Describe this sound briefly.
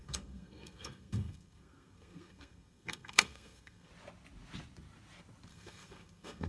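Hotel room door being worked from inside.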